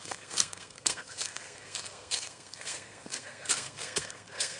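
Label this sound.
footsteps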